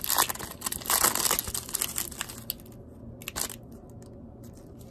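Foil wrapper of a baseball trading-card pack being torn open and crinkled by hand, a dense crackle for about the first three seconds, then one short rustle after the crackle stops.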